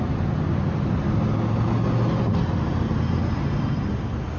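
C8 Corvette's V8 accelerating past and away, its exhaust note rising to a peak nearly two and a half seconds in with a brief break, then running steadier as the car pulls off.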